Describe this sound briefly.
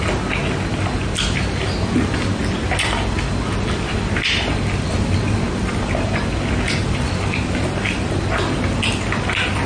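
Close-up eating sounds of a man eating rice and curry by hand.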